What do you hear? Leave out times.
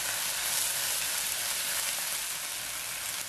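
Sliced onion, green chillies and chopped tomato sizzling in hot oil in a non-stick frying pan while being stirred with a spatula.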